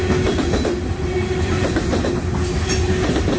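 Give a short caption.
Freight train rolling past at steady speed, its wheels clicking over the rail joints over a continuous rumble and a steady hum.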